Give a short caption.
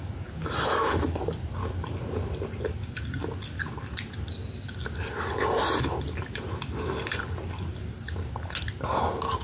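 Close-up chewing and biting of a mouthful of stir-fry with rice: many short wet mouth clicks.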